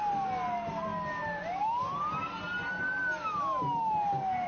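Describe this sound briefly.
Ambulance siren sounding a slow wail as it passes close by.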